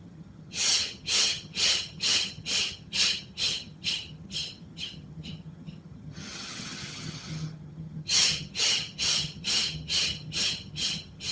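A woman doing the yogic cleansing breath twice. Each round starts with a long, noisy inhale, followed by a series of sharp exhaled puffs driven by jerks of the diaphragm, about three a second, growing fainter as the lungs empty.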